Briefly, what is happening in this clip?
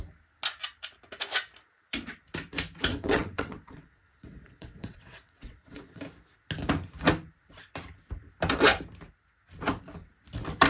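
3D-printed plastic track tiles being handled on a tabletop: irregular clusters of clacks, knocks and scraping as the pieces are pulled apart, set down and fitted back together, with short pauses between.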